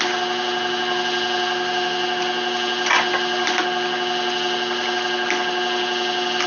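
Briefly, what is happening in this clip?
Industrial sewing machine stitching leather: a faint steady motor hum, with a few scattered single clicks.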